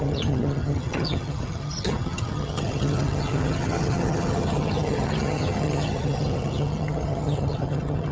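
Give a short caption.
Golf cart driving along, a steady low rumble of its drive and tyres on the road.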